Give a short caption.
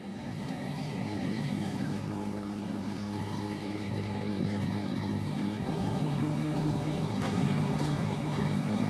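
A small engine running steadily at high revs.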